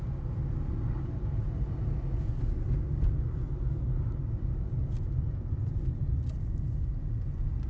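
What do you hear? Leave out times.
Steady low rumble of a car driving on a paved road, engine and tyre noise heard from inside the cabin.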